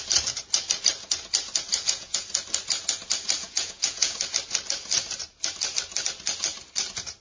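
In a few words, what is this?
typewriter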